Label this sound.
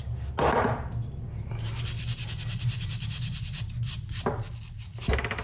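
rust scrubbing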